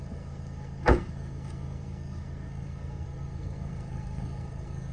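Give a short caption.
Mazda CX-5 SUV's engine idling steadily.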